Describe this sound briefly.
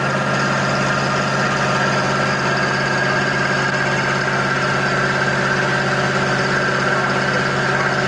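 Fire engine running steadily, its pump supplying the deck gun's water stream, with a steady whine over the engine's low drone.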